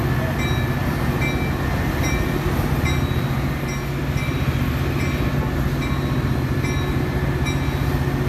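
Metra diesel locomotive 198 running at close range, a steady low engine hum, with a short tone, typical of the locomotive's bell, repeating a bit faster than once a second.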